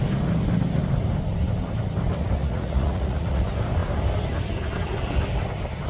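Diesel locomotive engine running with a steady low rumble.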